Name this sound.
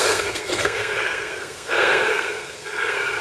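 breathing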